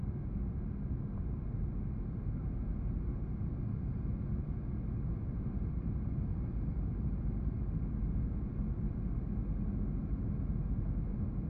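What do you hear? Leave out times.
Airliner cabin noise on final approach: the steady rush of engines and airflow heard from a window seat, with a low hum underneath.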